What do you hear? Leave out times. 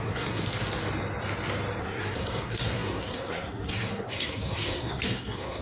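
Fingers mixing rice and curry on a plate by hand: soft wet squishing with scattered small clicks and taps, a couple of them sharper.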